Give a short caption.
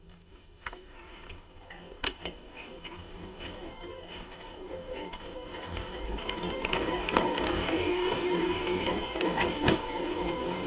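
50cc two-stroke moped engine with an Airsal T6 cylinder kit, Doppler head and Giannelli expansion pipe, running flat out at steady high revs during a top-speed run.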